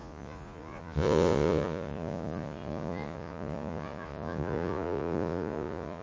Lithuania, Utena, hot air balloons over city
sounds from Lithuanian XIX hot air balloons championship